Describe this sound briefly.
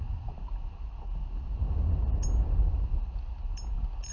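Spinning reel drag buzzing in two short high-pitched bursts as a hooked redfish pulls line, over a steady low rumble.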